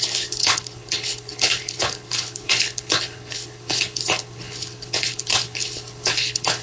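A deck of reading cards being shuffled by hand: a string of sharp, irregular card snaps and clicks, about two or three a second, over a low steady hum.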